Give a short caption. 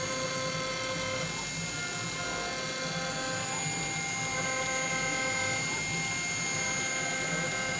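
CNC milling machine spindle running with a steady high whine while a small end mill cuts a bone guitar-nut blank.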